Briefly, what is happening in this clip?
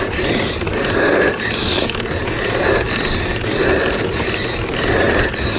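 Mountain bike rattling over a rough trail.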